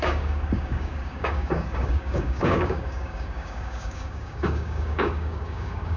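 About six separate short knocks and clunks, as of objects being handled and set down, the loudest a little before halfway through, over a low steady hum.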